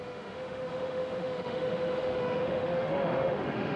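Boeing 707 turbojet engine, number three, starting up: a whine that grows louder and rises slowly in pitch as the engine spools up, with higher whining tones joining about halfway through.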